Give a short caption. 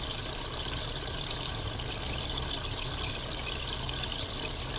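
Steady, even hiss like trickling or running water, strongest in the high range, with no breaks or changes.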